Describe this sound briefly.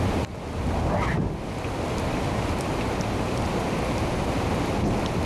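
Heavy rain pouring steadily in a thunderstorm, with thunder rumbling.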